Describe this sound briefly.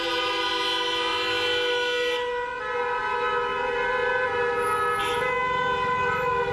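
Many taxi horns honking together, long held notes at several pitches overlapping without a break.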